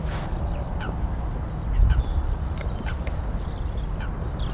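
Waterbirds calling across the lake in short, scattered, falling calls, over a low steady rumble of wind on the microphone.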